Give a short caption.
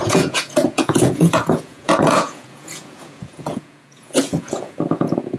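Cardboard box being handled and folded.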